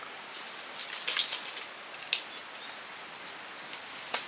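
Outdoor garden ambience with a few brief rustling, scraping sounds: a cluster about a second in, then single sharp ones past the middle and near the end.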